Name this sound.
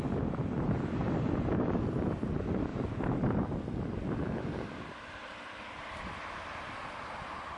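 jet engine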